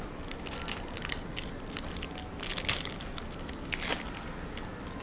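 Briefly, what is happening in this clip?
A foil trading-card pack wrapper being torn open and crinkled by hand: a run of irregular crackles and rips.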